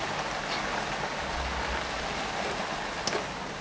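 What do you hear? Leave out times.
Skewered meat sizzling over hot charcoal in a mangal grill: a steady soft hiss throughout.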